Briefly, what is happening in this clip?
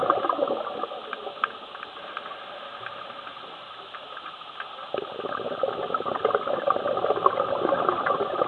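Scuba diver breathing out through the regulator.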